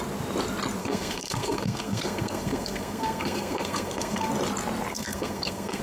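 Close-miked chewing of raw shrimp in a sauce topped with fish roe: wet mouth sounds broken by many small, sharp, irregular clicks and pops.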